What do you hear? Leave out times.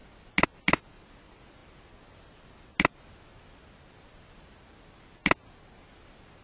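Computer mouse button clicks, mostly in quick double-click pairs: five double-clicks and two single clicks, opening folders in Windows Explorer.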